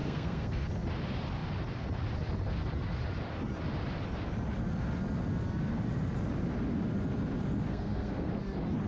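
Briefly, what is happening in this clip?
Rotax Max Senior 125 cc single-cylinder two-stroke kart engine running hard at racing speed, heard from the kart itself. Its note falls and climbs again as the kart brakes and accelerates through corners.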